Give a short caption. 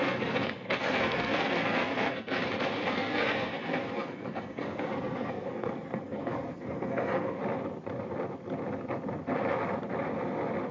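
Strong wind buffeting the camera microphone in gusts, a loud rushing noise with the sound blown out and distorted.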